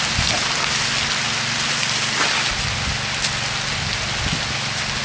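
Horse walking on a leaf-strewn dirt trail: scattered soft hoof thuds and crackles of dry leaves over a steady hiss.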